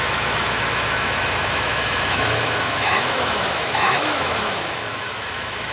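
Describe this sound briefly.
Small-block Chevy V8 idling under an Edelbrock four-barrel carburetor while its idle screws are turned.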